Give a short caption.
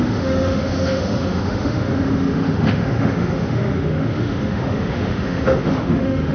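Sumitomo hydraulic excavator's diesel engine running steadily under load, with a whine that rises and falls in pitch as the machine works. A few sharp knocks come through.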